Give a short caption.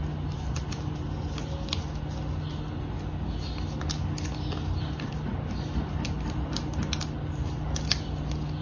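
Thin plastic wrap and a clear plastic blister tray being handled and peeled, making irregular sharp clicks, ticks and crinkles over a steady low hum.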